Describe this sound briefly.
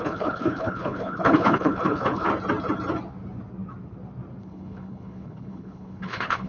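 Janome Jubilant sewing machine stitching bias tape onto a quilted mat at a steady fast pace.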